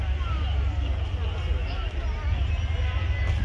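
Background chatter of an outdoor crowd over a steady low rumble, like wind buffeting the microphone.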